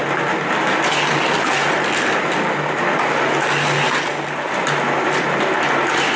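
Hot Wheels Spin Storm track set running, its battery-powered motorized booster humming steadily while die-cast toy cars rattle and clatter around the plastic track, with a few sharp clicks.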